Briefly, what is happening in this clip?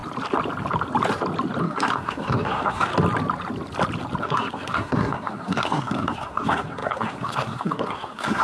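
Small waves lapping and slapping against the hull of a plastic kayak, a steady run of many small splashes close to the microphone.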